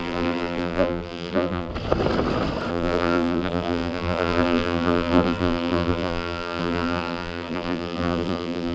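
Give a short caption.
YT Capra enduro mountain bike rolling fast down a dirt and rock trail: steady tyre and drivetrain noise with a faint hum, chain and frame rattle, and sharp knocks from bumps and rocks several times along the way.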